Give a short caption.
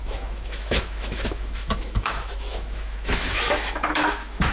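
Footsteps on bare wooden floorboards and a door being handled: scattered sharp knocks and clicks.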